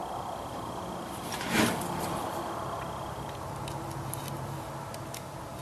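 Handling noises from the distributor and tools while the breaker-point gap is being checked. There is one louder knock or clatter about one and a half seconds in and a few faint ticks later, over a steady low hum.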